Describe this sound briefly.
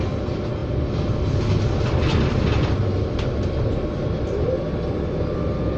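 Inside a Proterra BE40 battery-electric transit bus under way: steady low tyre and road rumble through the cabin, with scattered rattles and clicks from the body and fittings.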